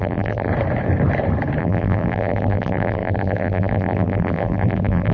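Steady rush of wind on the microphone and tyre noise from a vehicle driving on a wet highway in rain, with a low engine hum beneath and occasional light ticks of raindrops hitting the camera.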